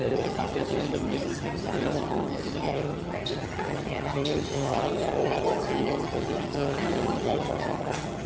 Venise, Italie - Waiting zaporetto
Waiting for vaporetto at Zitelle, Venezia, Zoom H6